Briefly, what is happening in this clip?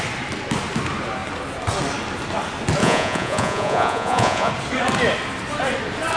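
A basketball bouncing on a gym floor as it is dribbled, with players' voices and shouts over the play.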